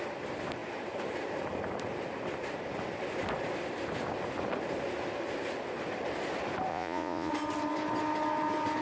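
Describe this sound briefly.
Passenger train running at speed with steady wheel rumble and clickety-clack, heard from a coach. Its old WAM electric locomotive sounds long, steady blasts on its air horn.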